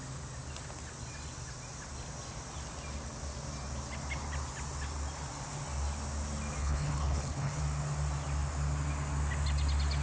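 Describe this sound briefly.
Insects chirring steadily, a continuous high-pitched buzz.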